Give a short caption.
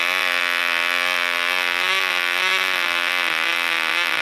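Cox .049 Black Widow two-stroke glow engine running at high speed with a high, steady buzz.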